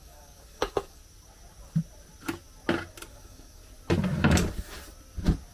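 Handling of plastic containers while scooping flour: a handful of light knocks from a plastic scoop, then a scraping clatter and one sharp thump near the end as a plastic lid is fitted back onto a plastic barrel.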